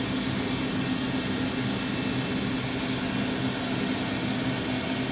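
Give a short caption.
Paint spray booth's ventilation running steadily: an even rush of moving air with a steady low hum underneath.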